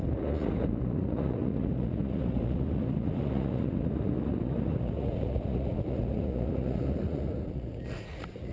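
Wind rushing over the camera microphone of a paraglider in low flight, a steady loud rumble. It eases near the end as the pilot comes down on the snow, with a few short knocks.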